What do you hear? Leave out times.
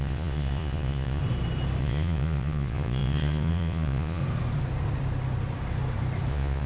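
Motorcycle engine running at a steady speed under road and wind noise.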